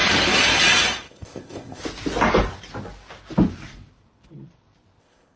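A pile of long white slats crashes and clatters on a wooden floor as a cat scrambles through them. A loud crash comes first, then scattered rattling with a couple of sharper knocks, dying away a little after the middle.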